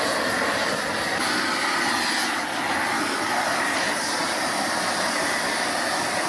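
A loud, steady rushing machine noise, like a motor or blower running, that cuts off suddenly at the end.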